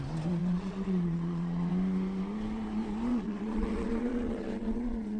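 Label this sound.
rally car engine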